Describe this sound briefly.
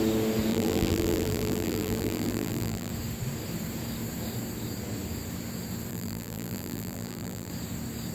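Steady high drone of crickets and other insects.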